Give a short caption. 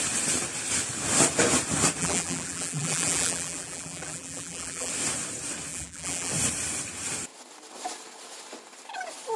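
Woven plastic sack rustling and crinkling as it is handled and packed, with scrapes and shuffles.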